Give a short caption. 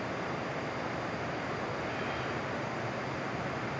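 Steady mechanical drone and hiss from a loaded self-propelled modular transporter's diesel power pack as the multi-axle trailer moves slowly.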